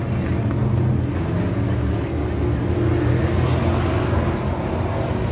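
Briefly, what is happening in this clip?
Several pro-truck class dirt-track race trucks running together around the oval, a steady engine drone with small swells as the pack circles.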